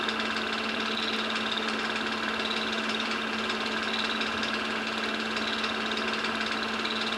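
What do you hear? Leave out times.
Film projector running while an old silent home movie plays: a steady motor hum with an even mechanical rattle from the film advancing.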